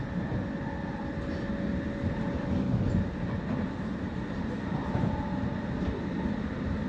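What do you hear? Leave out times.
London Underground 1996 Tube stock train accelerating at speed, heard from inside the carriage. The GTO inverter traction motor drive gives a whining scream whose tones slowly rise in pitch. Under it runs a steady rumble of wheels on track, with occasional knocks.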